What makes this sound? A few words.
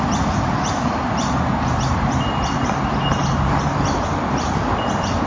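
animal chirp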